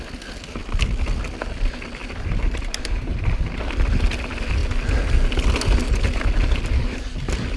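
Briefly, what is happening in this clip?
Mountain bike riding fast over rocky, gravelly desert singletrack: tyres crunching over rock and loose stones and the bike rattling, with heavy wind buffeting on the microphone.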